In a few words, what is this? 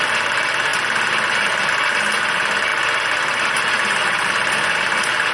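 machine hum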